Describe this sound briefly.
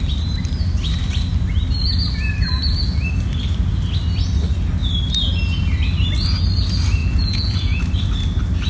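Many small birds chirping all through over a steady low outdoor rumble.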